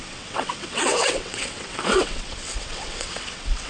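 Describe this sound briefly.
Backpack zipper pulled in several short strokes, with the rustle of the pack's fabric as it is handled.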